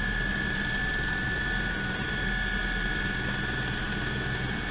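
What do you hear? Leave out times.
Eurocopter EC120 Colibri helicopter in flight, heard from inside the cabin: a steady high whine from its Turbomeca Arrius 2F turboshaft over the low drone of the rotor.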